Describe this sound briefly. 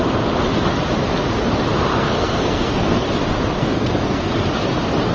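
Surf washing and breaking on a rocky shore: a steady, loud rushing of water.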